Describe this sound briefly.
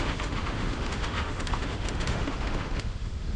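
Mountain bike riding fast over a rough dirt trail: wind rumbles over the microphone while the tyres and frame rattle constantly over the rocky ground.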